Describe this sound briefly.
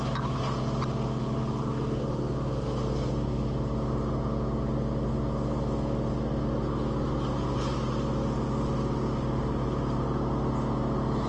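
An engine running steadily at one unchanging speed, with a few faint knocks or rustles over it.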